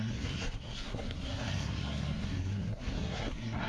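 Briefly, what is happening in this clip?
Jeep Wrangler Unlimited's engine revving up and down over and over as it crawls over rock ledges.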